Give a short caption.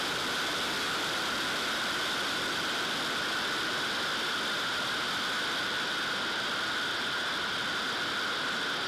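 Loud, steady rush of airflow over a camera mounted on the fuselage of a Nimbus-2 sailplane in gliding flight, with steady whistling tones in the rush.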